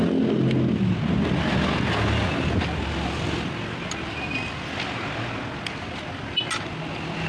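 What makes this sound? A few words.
engine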